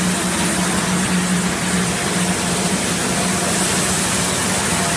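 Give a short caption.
Plastic film recycling machine with shredder, extruder and pelletizer (Dega DP-WR-85) running steadily: a continuous loud machine drone with a constant low hum.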